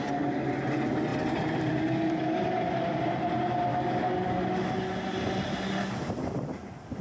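Perley Thomas 900-series electric streetcar running past and pulling away on its rails: a hum at a few steady pitches over the rumble of wheels on track, fading as it moves off near the end.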